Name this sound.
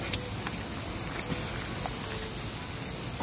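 grilling chicken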